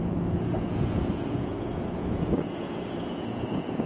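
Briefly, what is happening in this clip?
JR East 205 series electric train standing at the platform.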